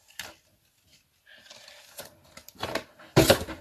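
Paper and card handling of a K-pop album and its photo card: a small click about half a second in, faint rustling, then louder scraping and bumping over the last second and a half.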